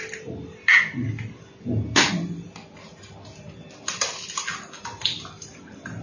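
An egg being cracked open into a bowl: two sharp knocks about a second apart, then a run of small cracking clicks as the shell is broken apart.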